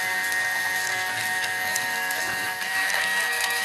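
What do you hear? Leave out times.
Miniature model water pump running: its small motor gives a steady whine, with water pouring from the outlet pipe onto the soil.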